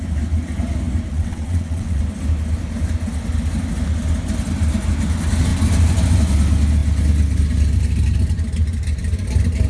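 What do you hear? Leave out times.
Performance car engines.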